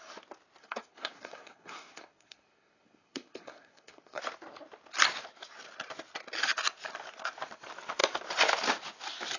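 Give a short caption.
Toy box packaging being cut and torn open: scissors at the edge of the box.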